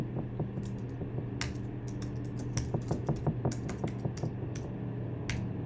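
Typing on a computer keyboard: a run of light key clicks at an uneven pace, with a few sharper clicks among them, as a line of text is entered.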